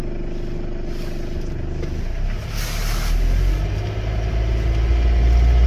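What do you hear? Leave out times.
Car heard from inside the cabin.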